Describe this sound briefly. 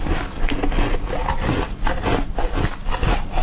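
Soft, frosty 'snowflake' ice being bitten and chewed, a dense run of crisp crunches and crackles.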